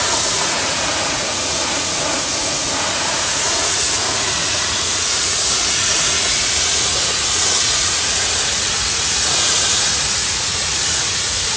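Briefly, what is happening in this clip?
Air-fed cup spray gun hissing steadily as it sprays red metallic gelcoat mixed with glitter flake.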